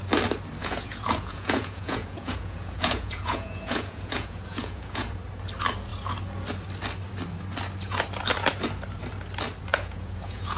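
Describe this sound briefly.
A person biting and chewing hard clear ice cubes: irregular sharp crunches and cracks of ice breaking between the teeth, over a steady low hum.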